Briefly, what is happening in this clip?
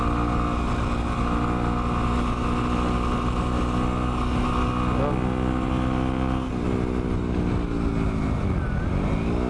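Motorcycle engine running while under way, heard from the rider's position.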